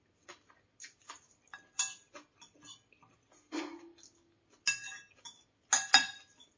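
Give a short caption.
Metal spoon and fork clinking and scraping against ceramic plate and bowl while eating, a string of short clinks, several of them ringing briefly, with quieter chewing sounds in the gaps.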